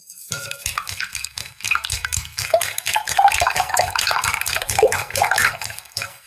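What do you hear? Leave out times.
Wooden chopsticks beating eggs in a glass bowl.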